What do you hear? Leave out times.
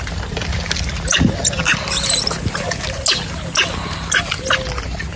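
Gray langurs biting into and chewing apples.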